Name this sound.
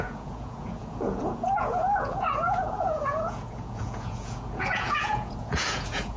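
cat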